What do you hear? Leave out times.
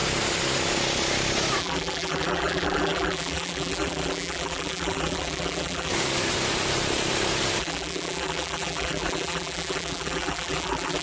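Twin Honda 16 hp boat engines running steadily at speed, mixed with the rush of water and spray along the hull of a fiberglass outrigger boat.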